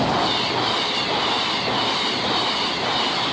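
CrossCountry Voyager diesel multiple unit passing at speed: a loud, steady rush of the train going by.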